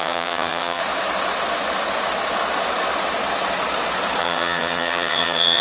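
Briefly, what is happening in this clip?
A class 749 'Bardotka' diesel locomotive and its passenger train approach, with a steady running noise that slowly grows louder.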